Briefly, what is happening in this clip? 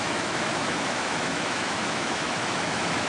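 Creek water rushing steadily over rocks, an even, unbroken noise.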